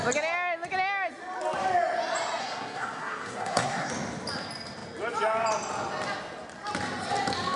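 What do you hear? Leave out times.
A basketball dribbling on a hardwood gym floor, with players' and spectators' voices echoing through a large hall.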